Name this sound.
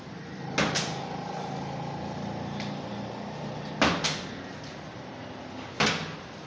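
plastic bottle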